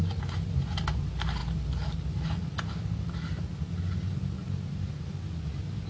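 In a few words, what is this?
light bulb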